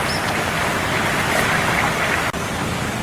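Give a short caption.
Steady rushing outdoor background noise, with a few faint clicks.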